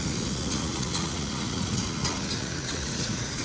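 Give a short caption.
Tipper truck's diesel engine running steadily as the truck drives off and turns across gravel, its rumble slowly fading with distance.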